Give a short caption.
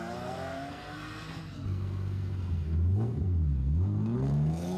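Historic rally car engines revving hard and accelerating away from a stage start. The engine note climbs and drops several times.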